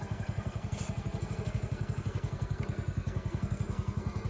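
Single-cylinder Honda motorcycle engine running steadily at low revs, a rapid even putter with no revving.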